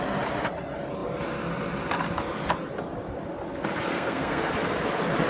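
Canister vacuum cleaner running steadily, its floor nozzle pushed over artificial turf, with a few light knocks about a half, two and two and a half seconds in. The hiss grows brighter and a little louder about three and a half seconds in.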